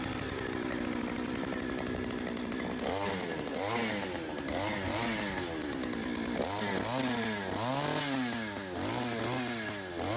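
Two-stroke engine of a cheap imitation Huspanda handheld earth auger running. It holds a steady idle for about three seconds, then is revved up and down over and over, about once a second.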